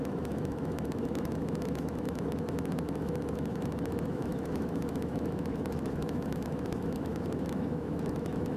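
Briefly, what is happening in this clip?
Steady low rumble of a jet airliner's cabin in cruise flight: engine and airflow noise heard from a window seat.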